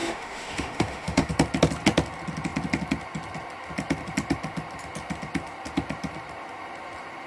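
Typing on a computer keyboard: quick, irregular keystrokes that stop about a second before the end.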